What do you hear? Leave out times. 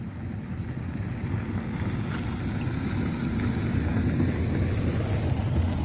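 A car driving up the dirt road past the walker.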